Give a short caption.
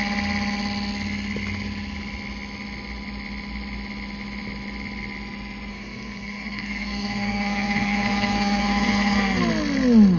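GNG brushless e-bike motor, driven by a 12-FET Lyen controller at 24 V, spinning free on the bench.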